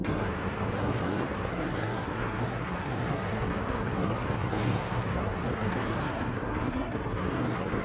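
Wind buffeting the microphone of a head-mounted camera on a snowkiter moving across snow on skis: a loud, steady rushing noise.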